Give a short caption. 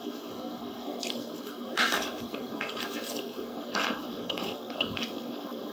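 Close-miked eating.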